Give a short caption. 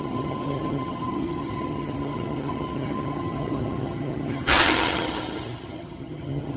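R62A subway train on the 42nd Street Shuttle pulling into the station and coming to a stop, with a steady rumble and a faint steady whine.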